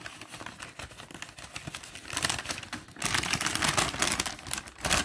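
Paper takeaway bag and wrapper rustling and crinkling as the food is lifted out, a dense crackle of paper that gets louder and busier about two and a half seconds in.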